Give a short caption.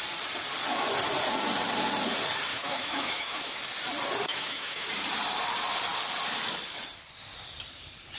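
Stone-cutting machinery running with a steady loud hiss and a rough, shifting rumble beneath.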